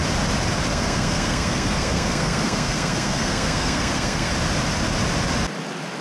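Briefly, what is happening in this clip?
Waterfalls of the Krka River, white water cascading over mossy rock steps, with a steady rushing roar.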